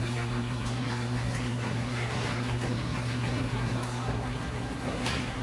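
Overhead garage door opener running with a steady low hum as it raises the sectional door, opening normally.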